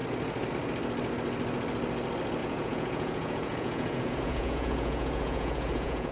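Brother 1034DX serger (overlocker) running steadily at speed as it stitches a fabric seam, then stopping near the end.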